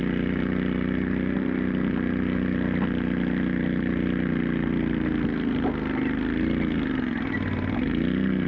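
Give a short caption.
Garden tractor engine running hard while pulling a weighted stoneboat sled down the dirt track.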